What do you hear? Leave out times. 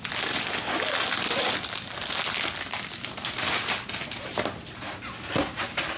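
A large rolled diamond-painting canvas being unrolled and handled.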